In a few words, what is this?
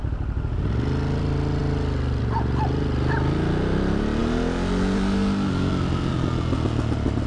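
motorcycle engine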